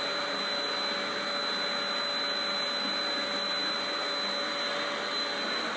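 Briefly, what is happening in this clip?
Vacuum cleaners running steadily, their hose nozzles held to cats' fur: a constant motor whine over a rush of air.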